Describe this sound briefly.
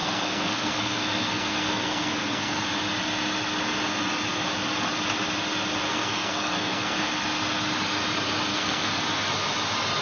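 Vax 2000 tub canister vacuum cleaner running steadily, its turbo brush head worked over carpet.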